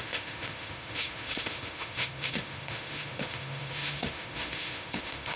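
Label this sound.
digging tool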